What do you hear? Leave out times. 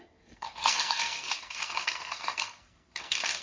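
Front-loading washing machine on a delicates cycle: wet clothes tumbling and water sloshing in the drum in irregular surges, with several sharp clicks and knocks.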